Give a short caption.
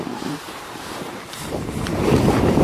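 Wind noise on the microphone.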